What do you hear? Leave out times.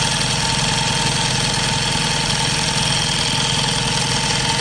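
SMITCH SM20U43 zigzag/straight-stitch industrial sewing machine stitching at speed.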